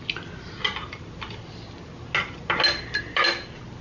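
Wooden chopsticks clicking and knocking against a ceramic serving tray: a few light taps, then two louder ringing clinks about half a second apart near the end.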